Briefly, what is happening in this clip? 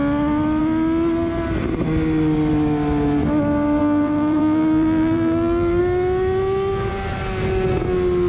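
Close-up exhaust note of a Suzuki GSX-R 750 K7's inline-four through a Yoshimura R55 slip-on muffler as the bike is ridden. The pitch climbs and falls as the rider accelerates and eases off, with several sudden jumps in pitch at the gear changes.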